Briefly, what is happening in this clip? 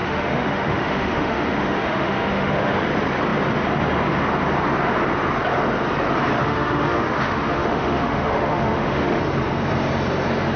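Container wagons of a long freight train rolling past: a steady rumble of steel wheels on the rails, with a few faint clicks.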